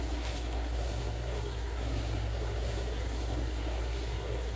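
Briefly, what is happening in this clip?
A steady low hum with a light hiss, an even background drone; no separate cutting sounds stand out.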